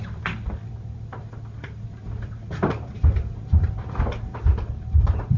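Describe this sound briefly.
Snooker shot.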